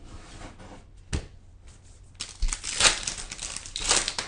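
Shiny foil wrapper of a basketball trading-card pack being torn open and crinkled by hand. Quiet handling with a single click at first, then about two seconds of loud crinkling in the second half.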